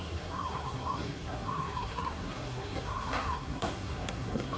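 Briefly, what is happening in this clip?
A bird calling in the background.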